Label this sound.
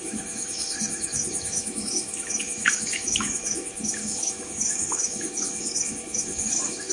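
crickets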